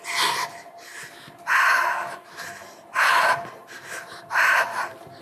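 A woman breathing hard from exertion, with four loud breaths spaced about a second and a half apart.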